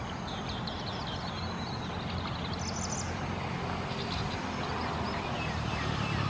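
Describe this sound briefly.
Birds chirping and trilling on and off, over a steady low rumble and a faint, steady high-pitched tone.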